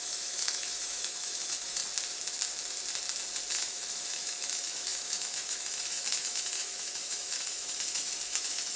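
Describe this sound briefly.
Stick (MMA) welding arc from a Daniu MINI MMA-200 inverter welder burning a 2.5 mm electrode.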